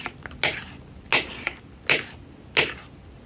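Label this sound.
aerosol can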